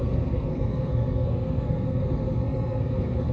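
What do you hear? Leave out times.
Hunter baseball-themed ceiling fan running, a steady low hum and rush of air with no change in speed.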